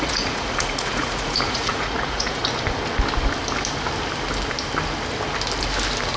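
Crumb-coated chicken bread patties shallow-frying in hot oil: a faint, steady sizzle with frequent small crackles and pops.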